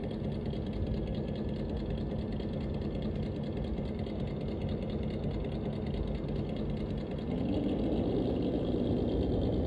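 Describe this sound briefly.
Traxxas TRX-4 Defender D110 RC crawler's electric motor and gearbox whining steadily as it crawls.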